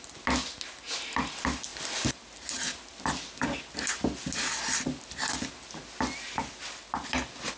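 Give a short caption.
Wooden spoon stirring thick, lumpy cake batter in a ceramic bowl, knocking and scraping against the bowl in quick, irregular taps.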